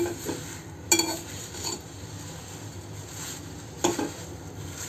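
A steel spatula stirs thin flattened rice (poha) dry-roasting in a steel pan on a very low flame. The stirring is faint, with a sharp scrape of metal on the pan about a second in and again about four seconds in.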